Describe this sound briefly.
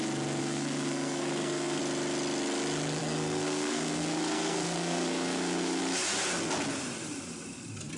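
Jaguar XJS V12 running on open exhaust, its downpipes removed so it exhausts straight from the manifolds, unmuffled.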